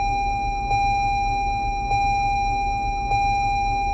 Sound effects > Vehicles
BEEPVeh-Samsung Galaxy Smartphone, CU Warning Chime, Slow, Toyota Highlander, Looped Nicholas Judy TDC
A slow warning chime on a Toyota Highlander.
toyota-highlander, Phone-recording, chime, warning, car, slow